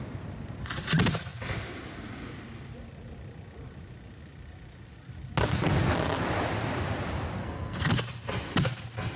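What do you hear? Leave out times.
Aerial fireworks going off.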